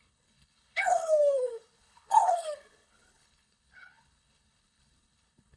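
African grey parrot giving two drawn-out calls, each sliding down in pitch, the second a little over a second after the first, then a faint short call a moment later.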